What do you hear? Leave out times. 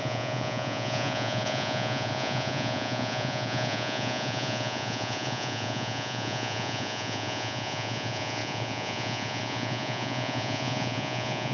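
Tractor-driven Valasumani paddy thresher running steadily with the tractor engine, a constant hum over a rushing noise as bundles of rice are fed into the threshing drum.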